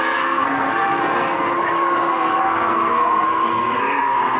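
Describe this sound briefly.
Two BMW drift cars in a tandem drift, an E30 leading: their engines are held high in the revs, the pitch wavering and dipping as the drivers work the throttle, over tyre squeal.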